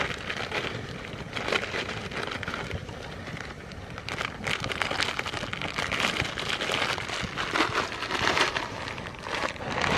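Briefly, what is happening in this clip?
Camp-cooking noise: a portable gas stove heating a pot of water, with the crackle and crinkle of food packets being handled and emptied.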